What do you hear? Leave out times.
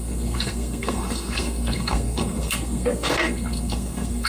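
A person chewing a bite of a chocolate-coated peanut butter snack cake.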